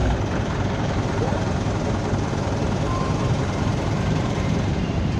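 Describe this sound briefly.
Steady street noise with a vehicle engine running, and faint voices.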